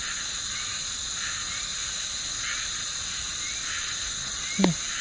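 Steady high-pitched chorus of rainforest insects, with faint short rising chirps about once a second. One brief, quickly falling sound comes about four and a half seconds in.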